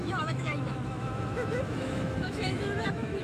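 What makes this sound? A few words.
car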